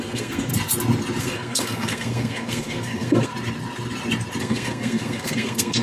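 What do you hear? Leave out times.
Wooden panels of a large box knocking and scraping as the box is handled and tipped over.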